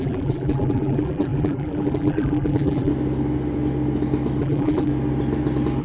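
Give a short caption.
Heavy work-truck engine running steadily at constant speed: an even drone with a thin, steady whine over it.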